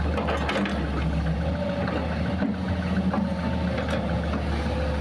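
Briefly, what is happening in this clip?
Hitachi hydraulic excavator's diesel engine running steadily as it works.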